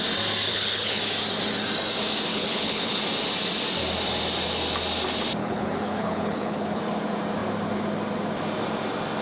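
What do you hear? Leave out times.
Suction hose of a 3D printer's powder-handling station vacuuming up white printing powder.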